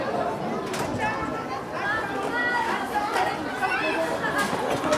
Cour, collège de Saint-Estève, Pyrénées-Orientales, France - Cour, à l'intercours
Dans la cour.
Passage d'élèves à l'intercours.
Preneur de son : Steven.